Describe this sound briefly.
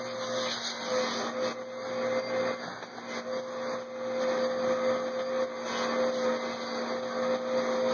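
Bissell Powerforce Helix upright vacuum cleaner running on carpet and sucking up spilled potting soil: a steady motor hum over rushing air. The sound swells and eases as the vacuum is pushed back and forth.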